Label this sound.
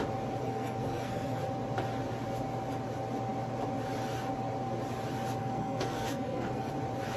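wallpaper smoothing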